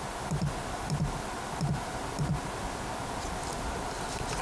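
A run of short, soft clicks, about one every half second over the first two and a half seconds, then a pause and one more near the end, over a steady hiss.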